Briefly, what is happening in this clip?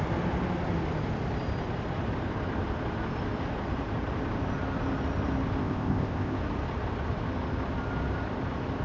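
Steady city street traffic: engines and tyres of passing cars and buses blending into a continuous rumble, with single vehicles rising and falling in pitch.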